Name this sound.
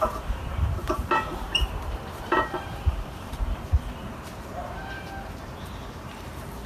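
chicken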